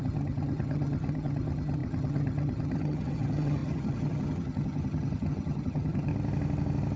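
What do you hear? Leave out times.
Harley-Davidson Bad Boy's V-twin engine idling steadily with an even, rapid pulse, ready for a first ride.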